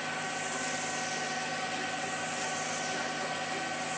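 Concrete mixer truck's diesel engine running steadily while the truck pours concrete down its chute, a constant hum with a steady whine over it.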